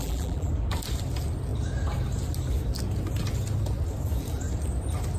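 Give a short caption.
Garden rake scraping and scratching through loose soil and wood chips in irregular strokes, with scattered sharp clicks, over a steady low rumble.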